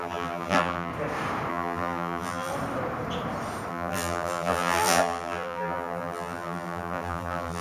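Practice longswords clacking together in sparring: one sharp clack about half a second in and a quick flurry of clacks around four and a half seconds in, over steady background noise.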